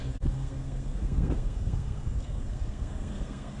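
Infiniti G35 sedan's 3.5-litre V6 running at low speed, a low engine hum that fades steadily as the car moves off.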